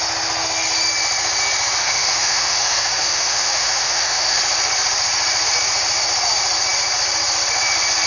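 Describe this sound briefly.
A sawmill's vertical band saw runs steadily while its blade cuts lengthwise through a crooked rain tree log, a loud continuous high whine and hiss.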